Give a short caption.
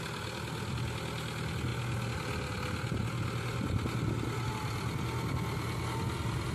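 Farm tractor's diesel engine running steadily while it hauls a trolley heavily loaded with soil through soft, rutted ground.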